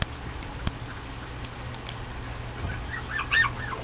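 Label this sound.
puppy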